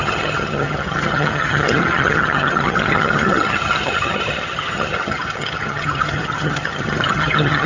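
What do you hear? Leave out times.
Scuba diver breathing through a regulator underwater.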